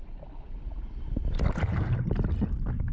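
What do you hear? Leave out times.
Sea water sloshing and splashing against a GoPro held at the water surface, with louder surges as waves pass over it. The sound is broken by several abrupt cuts.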